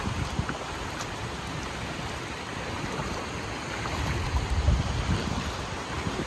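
Outdoor wind buffeting the microphone over a steady wash of gentle sea surf, with a stronger gust of rumble about four seconds in.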